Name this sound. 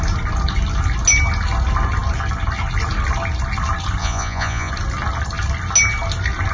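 water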